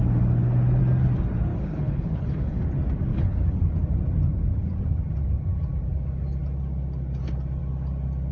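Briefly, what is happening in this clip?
Mercedes-Benz 300SL (R107) straight-six engine running as the car drives, heard from inside the car.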